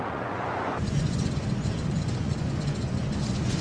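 Passing-traffic and road noise as a van drives along a street. About a second in it changes to the low rumble of the van's engine and tyres as heard from inside its cab.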